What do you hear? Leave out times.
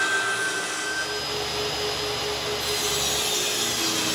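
Table saw ripping cedar fence boards: the motor and blade run steadily, and the pitch dips a few times as the wood is fed through the blade.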